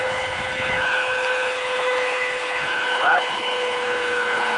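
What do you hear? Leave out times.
Electric RC model plane's brushless motor and propeller whining overhead in flight. The pitch holds fairly steady, rising and falling slightly as the throttle changes.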